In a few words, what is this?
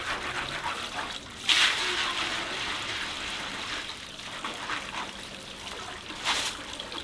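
water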